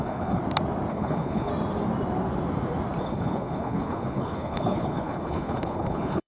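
Steady low outdoor background rush with faint high chirps, a sharp click about half a second in and a few fainter ticks later, cutting off abruptly near the end.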